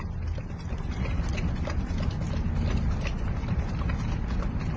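A dog licking and lapping whipped cream from a small paper cup: a quick, irregular run of small wet clicks and smacks, over a steady low rumble.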